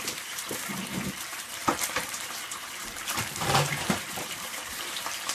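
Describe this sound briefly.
Tomato sauce with garlic and olive oil simmering in a frying pan: a steady sizzle broken by scattered pops where oil spits out of the pan.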